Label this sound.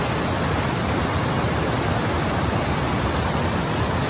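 weir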